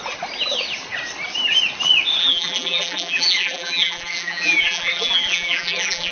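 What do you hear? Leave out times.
A dense chorus of many birds chirping at once: short, high calls overlapping without a break.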